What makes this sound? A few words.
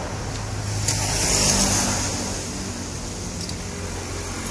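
traffic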